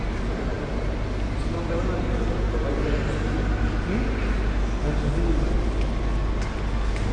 a short walk from the pier to the metro station, with focus on the station ambience
(Sony PCM D50, Primo EM172)
Pireas, Greece, 5 April 2016